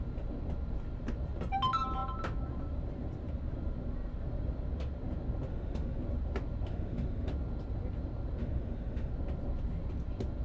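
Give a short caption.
A double-decker express train running on the rails, a steady low rumble with scattered clicks of the wheels over rail joints.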